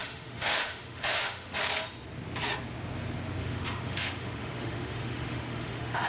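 Work on a Corolla's exhaust during a muffler install: four short noisy bursts from a tool, about two-thirds of a second apart, then a few light metallic ticks, over a steady low shop hum.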